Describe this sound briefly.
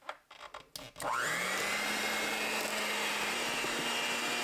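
A few light knocks.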